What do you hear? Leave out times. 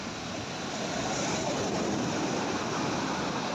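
Rough, wind-driven surf breaking and washing up a sandy beach.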